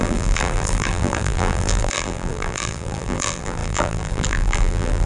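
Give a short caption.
Hands mixing raw pork spare ribs in marinade in a metal pan: irregular clicks and taps of bone and fingers against the pan.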